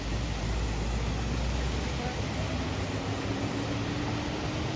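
Vehicles driving through a flooded road: a steady rush of water thrown up by the tyres, with a deep rumble in the first half and a Toyota pickup's engine tone rising slowly in the second half as it ploughs through the water.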